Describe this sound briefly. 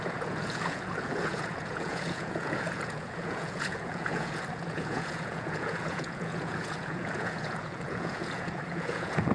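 Floodwater sloshing and splashing as the recorder moves through a flooded street, over a steady low hum.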